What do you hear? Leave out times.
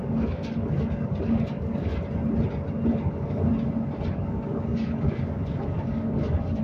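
Passenger train running at speed, heard from inside the carriage: a steady rumble of wheels on rail with a constant low hum and faint scattered ticks.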